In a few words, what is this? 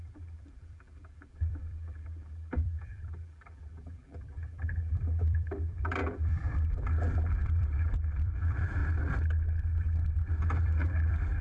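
sailboat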